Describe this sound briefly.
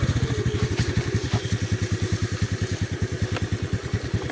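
Honda Dio scooter's single-cylinder four-stroke engine running as it rides over a grassy trail.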